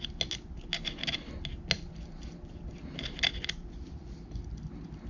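Small brush scraping and dabbing grease onto the metal cover plate of a coolant pump: faint scratchy strokes with light ticks, in short clusters about half a second in and again past the middle.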